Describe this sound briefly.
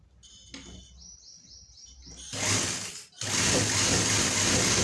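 Juki industrial sewing machine stitching down folded pleats in fabric.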